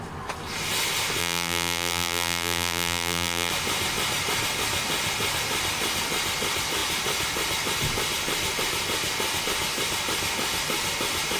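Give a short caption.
Stuart Turner 7A model steam engine running on compressed air at about 0.2–0.3 bar, with an oil mist in the air feed.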